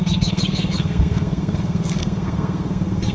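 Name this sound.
songbird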